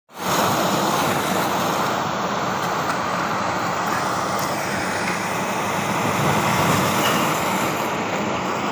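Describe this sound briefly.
Steady noise of ocean surf breaking against a rock jetty.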